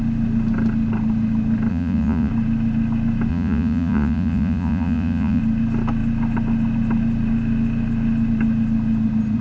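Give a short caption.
Race-prepared Neon's four-cylinder engine idling steadily, heard from inside the cabin, with a few faint ticks scattered through.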